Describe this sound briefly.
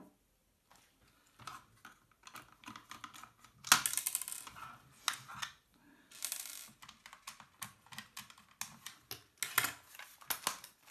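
Small-parts handling on a wooden tabletop while a cordless drill's plastic clamshell housing is unscrewed and taken apart. Irregular clicks, taps and rattles come from screwdrivers, small steel screws dropped onto the table and the plastic housing being handled, with a few longer scraping, rustling bursts.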